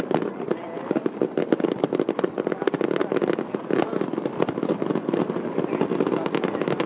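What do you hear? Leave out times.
Fireworks display: a dense, unbroken run of pops and crackles from shells bursting one after another.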